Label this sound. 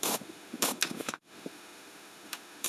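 MIG welder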